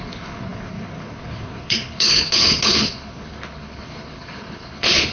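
Hammer striking a leather hand punch to punch the end hole of a belt-loop slot through a leather holster blank on a steel block: four quick blows about one and a half seconds in, then one more near the end.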